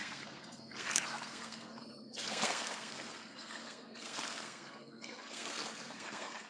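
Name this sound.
lapping water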